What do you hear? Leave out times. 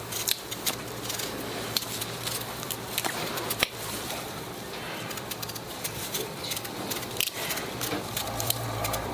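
Small knife peeling a raw potato by hand: irregular scrapes and clicks as the blade cuts through the skin, over a steady low hum.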